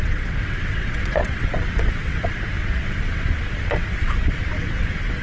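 A few short knocks and small splashes as a freshly caught fish flaps in a plastic bucket with a little water in it, the sharpest about three and a half seconds in, over a steady low rumble.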